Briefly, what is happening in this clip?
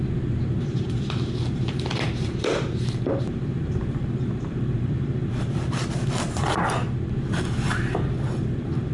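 Chef's knife chopping green chilies on a wooden cutting board. There are a few single cuts.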